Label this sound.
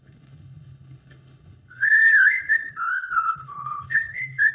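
whistling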